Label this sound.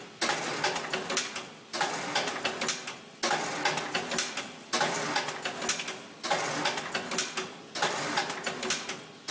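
machine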